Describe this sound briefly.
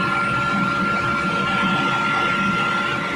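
Steady hum and whine of a CNC machine's electrical cabinet.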